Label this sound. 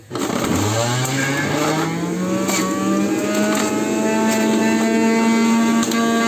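juicer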